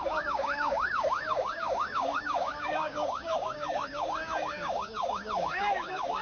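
Police car siren in its fast yelp mode, the pitch sweeping up and down about three and a half times a second without a break.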